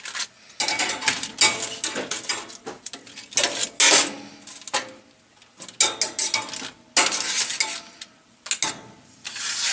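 Metal kitchen tongs clicking and scraping against a foil tray and the oven rack as baked chicken drumsticks are turned over. Irregular clatters come every second or so, the loudest about four seconds in.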